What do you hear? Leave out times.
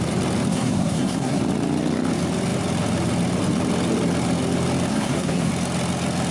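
Two Rolls-Royce Merlin V12 aero engines running with their propellers turning, a steady heavy idle.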